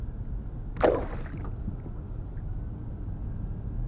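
A fish released back into the lake with one short splash about a second in, over a steady low rumble.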